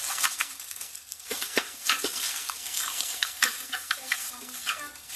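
Plastic packaging and toy parts being handled: steady crinkling with scattered sharp clicks and knocks.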